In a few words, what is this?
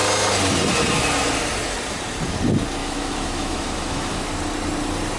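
car exhaust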